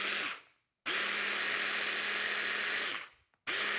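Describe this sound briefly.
Stick blender motor on a mini chopper bowl, run in three bursts: each starts abruptly with a steady whine and the first two wind down in pitch as they are released. It is chopping boiled mixed lentils with a little olive oil into a coarse paste.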